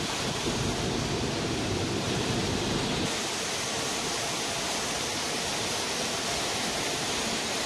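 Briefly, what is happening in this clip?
Waste-tire rubber powder production line running: a loud, steady noise of grinding mills and conveyors, with a faint hum in the first part.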